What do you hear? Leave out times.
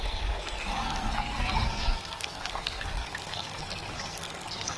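Small stream trickling steadily.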